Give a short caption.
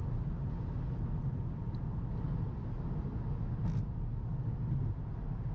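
VW Golf GTD's 2.0 TDI four-cylinder diesel engine running under way with steady tyre and road rumble, the engine note shifting in pitch several times as the car drives on.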